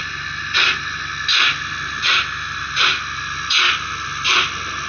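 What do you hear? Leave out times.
ESU LokSound V5 sound decoder in a Roco HO-scale BR 18 201 steam locomotive, playing steam-engine sound through the model's small speaker.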